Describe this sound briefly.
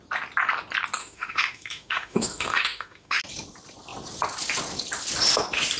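Close-miked chewing of prawn dumplings coated in chilli oil, making irregular wet clicks and smacks of the mouth and lips.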